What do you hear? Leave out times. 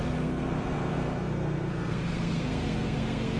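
A vehicle's engine running steadily under way.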